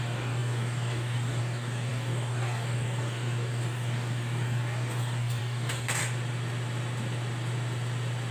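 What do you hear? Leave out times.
Metal spatula knocking and scraping against a metal wok as chicken simmering in sauce is stirred.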